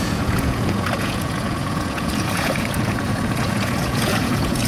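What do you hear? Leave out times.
Low steady wash of river water and wind around the boat.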